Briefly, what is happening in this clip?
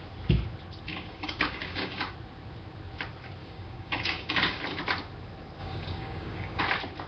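Small plastic toys clicking and rattling on and off as they are handled.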